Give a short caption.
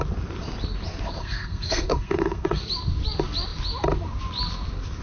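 A small bird chirping, short high notes repeated in quick runs.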